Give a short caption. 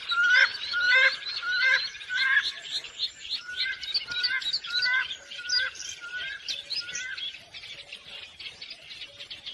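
Several birds chirping and singing together.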